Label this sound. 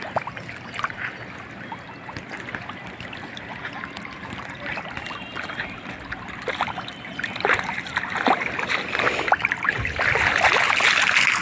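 running water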